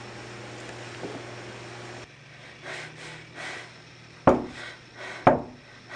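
Two loud knocks on a wooden door about a second apart, followed by a couple of lighter knocks.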